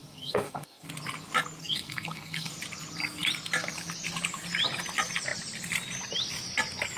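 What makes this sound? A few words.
water pouring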